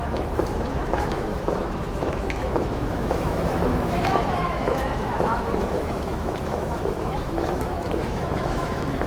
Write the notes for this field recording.
Policemen on horseback pass by, Sony PCM-D50